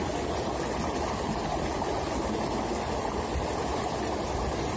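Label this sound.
stream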